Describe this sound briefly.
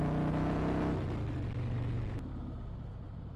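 Harley-Davidson Breakout's V-twin engine heard from the bike while riding.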